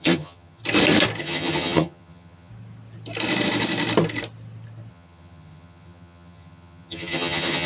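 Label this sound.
sewing machine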